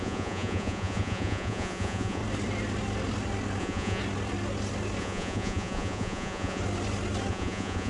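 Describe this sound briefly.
A steady low hum under an even, constant background noise.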